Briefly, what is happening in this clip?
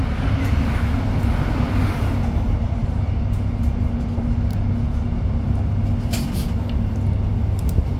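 Inside a Class 156 Super Sprinter diesel multiple unit: the underfloor Cummins diesel engine drones steadily under power.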